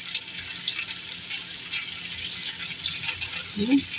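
A steady high hiss in the background, with a few faint light ticks.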